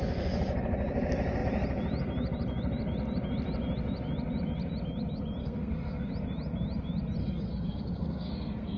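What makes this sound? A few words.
birds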